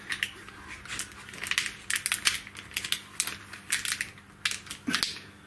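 Corrugated plastic cable conduit crackling and clicking irregularly as it is twisted and pushed by hand onto a cable gland.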